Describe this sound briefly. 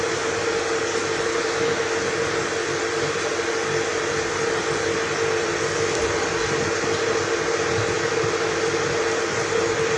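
Saltwater aquarium equipment running: a steady hiss with a constant hum, from the tank's pump and air bubbling.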